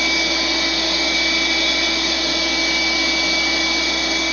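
Epilog laser cutter running as it cuts through basswood: a steady whirring hiss with a constant high whine and a lower hum.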